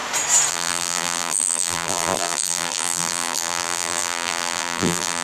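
Rusty wire being wrapped around a stack of paper and leaves clamped between wooden boards: scattered clicks, scrapes and rustles of wire, wood and paper being handled, the sharpest click a little over half a second in. A short, low falling sound comes about four and a half seconds in.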